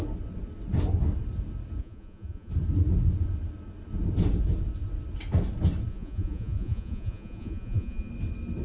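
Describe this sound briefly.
NS Flirt electric multiple unit running, heard from the driver's cab.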